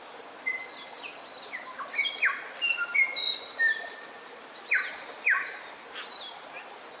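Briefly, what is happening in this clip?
Forest birdsong: a run of short chirps and whistled notes, some sliding in pitch, busiest in two spells.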